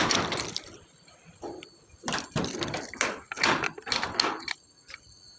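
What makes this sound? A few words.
clatter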